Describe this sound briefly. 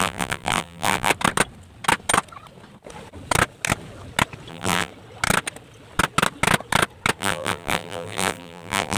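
Wood chisel struck with a hammer in irregular runs of sharp knocks, chopping out a mortise in a pallet-wood board.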